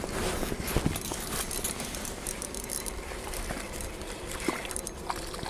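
Wind buffeting the microphone, with irregular clicks and rustling as a spinning rod and reel are handled and the line is reeled in.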